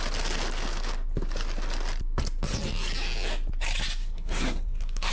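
Brown kraft packing paper being crumpled and pushed into a cardboard box: a dense rustle at first, then several separate crunches with short pauses between them.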